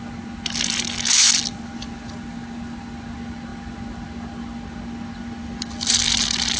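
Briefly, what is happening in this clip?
Short hissing spurts of aerosol carburettor cleaner sprayed through a red straw nozzle into a small brass carburettor jet to clear it: five spurts.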